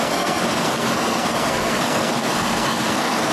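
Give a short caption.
Tractor pulling a rotary drive harrow through a flooded rice paddy: a steady rush of churned water and mud, with the tractor engine running underneath.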